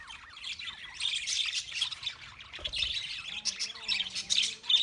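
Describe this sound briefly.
A flock of budgerigars chattering: many birds chirping at once in a dense, unbroken stream of short high calls.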